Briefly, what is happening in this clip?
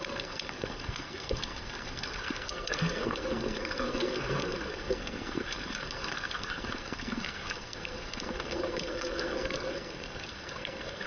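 Underwater water noise heard through a camera held below the surface while snorkeling.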